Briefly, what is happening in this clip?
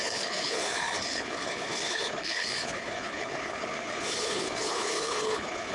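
Wood-turning chisel cutting a spinning wooden table leg on a lathe: a continuous scraping that swells and eases as the tool is worked along the piece.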